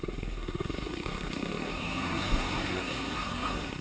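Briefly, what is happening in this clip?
Yamaha dirt bike engine being ridden on a rough woods trail, revving up and down with the throttle, with a few sharp knocks and rattles from the bike over the rough ground.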